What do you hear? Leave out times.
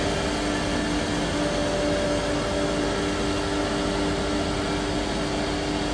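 Sudiao S1-4 four-head CNC router running: its spindles hold several steady whining tones over the rush of dust extraction through the hoses on the heads.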